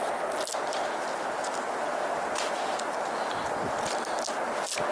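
A few sharp clicks and rustles from someone moving through dry grass, over a steady hiss.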